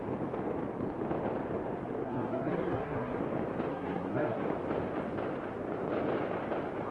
"New Year night in the time of COVID19": soundscape.
Chapter CL of Ascolto il tuo cuore, città. I listen to your heart, city
Monday December 28th 2020. Fixed position on an internal terrace at San Salvario district Turin, about seven weeks of new restrictive disposition due to the epidemic of COVID19.
Start at 11:46 a.m. end at 00:46 p.m. duration of recording 01:00:00
Piemonte, Italia, December 2020